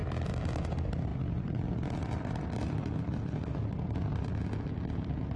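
Antares 230+ rocket's first stage, two RD-181 kerosene engines at full thrust during ascent: a steady low rumble thick with crackle.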